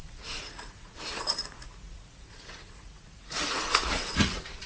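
A hiking backpack being handled: faint rustling of the pack's fabric and straps with a few small clicks from its fittings, busier near the end with a short click.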